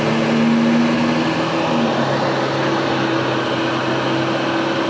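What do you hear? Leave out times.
Vehicle engines idling at a steady hum.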